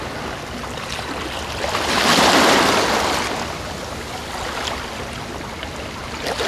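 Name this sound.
ocean waves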